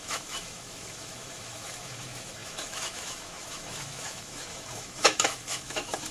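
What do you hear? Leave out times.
Metal spatula stirring and scraping through a yogurt curry gravy in a steel kadai, with scattered clinks against the pan.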